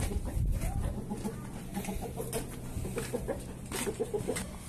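Short repeated clucking calls of a bird, in clusters, with footsteps in sandals on a concrete path.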